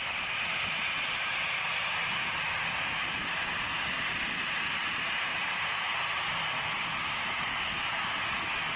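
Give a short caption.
Airbus A340-300 taxiing past, its four CFM56-5C jet engines running with a steady high whine over a low rumble.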